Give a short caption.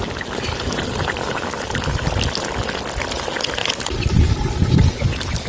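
Crabs and corn in coconut milk bubbling at a simmer in a large metal wok.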